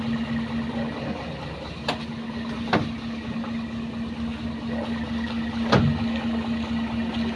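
Truck engine idling with a steady hum, broken by three short sharp clicks.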